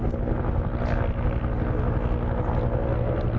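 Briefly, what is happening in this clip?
Agusta-Bell AB 212 helicopter flying overhead.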